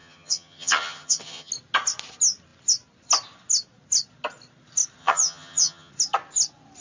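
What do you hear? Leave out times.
Squirrels giving their mating call.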